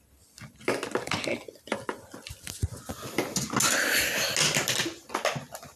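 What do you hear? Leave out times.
Silicone push-pop fidget toys being pressed and handled: a run of short sharp pops and clicks.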